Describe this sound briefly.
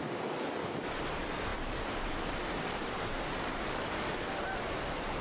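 River whitewater rapids rushing steadily.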